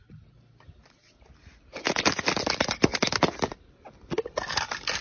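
Hollow plastic surprise eggs clattering and clicking as one is handled and pulled apart, in two bursts of rapid clicks, the first starting about one and a half seconds in.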